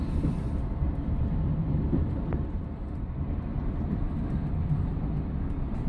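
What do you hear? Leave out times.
Class 115 diesel-mechanical multiple unit under way, heard from the driver's cab: a loud, steady low rumble of the diesel engine with the wheels running on the rails.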